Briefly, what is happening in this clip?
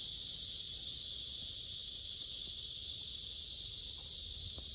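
Male black cicada (Cryptotympana atrata) buzzing.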